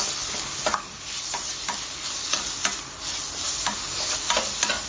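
Onion, tomato and chili with ground spices sizzling in a steel pan while a spatula stirs and scrapes through it, with sharp scrapes and knocks against the pan every half second to a second. The spice powders are being fried into the onion-tomato base.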